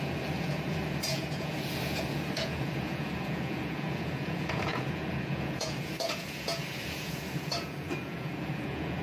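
Metal spatula scraping and clinking against a stainless steel wok as shrimp and onions are stirred and then scraped out onto a plate: several sharp clinks scattered over a steady background noise.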